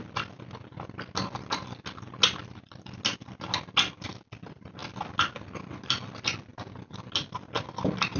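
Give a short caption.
Two people eating rice and chicken curry by hand: wet chewing and lip smacking, heard as many short, irregular clicks.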